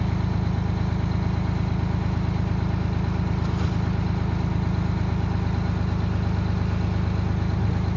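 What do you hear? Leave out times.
GMC PD-4104 bus's Detroit Diesel 6-71 two-stroke engine idling steadily.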